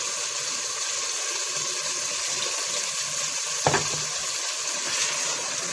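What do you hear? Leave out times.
Water poured into a pot of potatoes and black chickpeas frying in oil.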